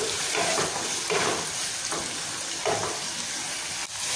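Chopped onion sizzling in hot oil in a pan on low heat, with about five stirring strokes scraping the pan as it fries toward golden.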